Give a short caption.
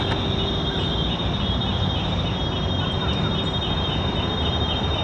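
Steady, high-pitched chorus of insects trilling.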